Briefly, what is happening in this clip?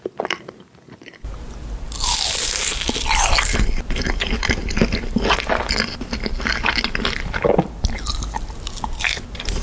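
Close-miked eating of crepe cake: bites, chewing and wet, sticky mouth sounds of soft layered crepe and cream, in many short smacks and clicks.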